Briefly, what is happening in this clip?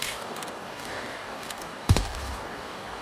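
A hand saw cutting through a dead tree trunk in runs of quick back-and-forth strokes, stopping now and then, with a few dull knocks between runs.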